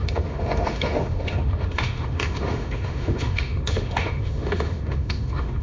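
Chopsticks and a metal spoon clicking now and then against a ceramic bowl as noodles are stirred and lifted, with quiet chewing. A steady low hum runs underneath.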